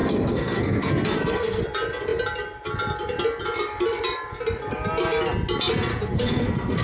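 Many bells on grazing Salers cows clanking and ringing unevenly as the herd moves and feeds.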